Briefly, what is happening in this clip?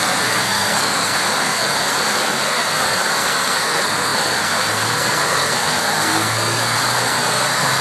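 Steady rush of shallow river water pouring over and through a concrete channel.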